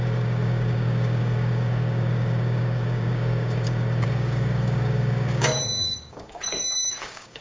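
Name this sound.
microwave oven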